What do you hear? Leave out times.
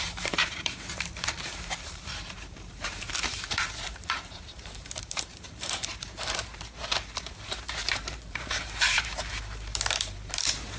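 Hands handling a plastic skate helmet and fiddling with its interior pads and straps.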